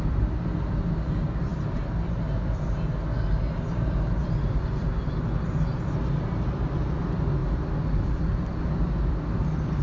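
Steady low rumble of road and engine noise inside a car's cabin while cruising on a highway at about 60 km/h.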